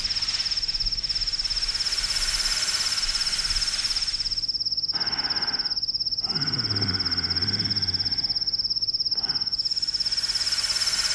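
Crickets trilling in one steady, high, rapidly pulsing note, with a faint low sound rising and falling about six and a half to eight and a half seconds in.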